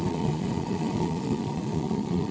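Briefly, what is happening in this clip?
Backyard metal-melting furnace running, its forced-air burner and blower making a loud, steady rushing noise.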